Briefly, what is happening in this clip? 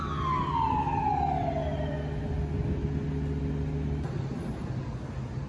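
Emergency vehicle sirens wailing over the rumble of a heavy engine.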